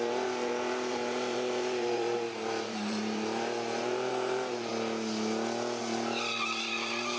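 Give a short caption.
Holden VN Commodore doing a burnout: its engine is held at high revs while the rear tyres spin and squeal, the revs wavering now and then.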